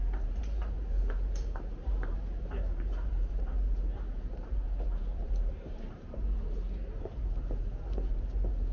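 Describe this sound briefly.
City street noise: a heavy, steady low rumble of traffic and air.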